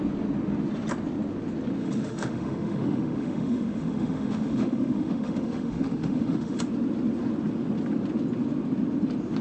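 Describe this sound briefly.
Miniature railway train running along the track: a steady low rumble with occasional sharp clicks from the wheels and track.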